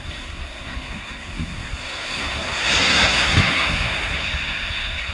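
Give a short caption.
Wind buffeting the microphone in uneven gusts.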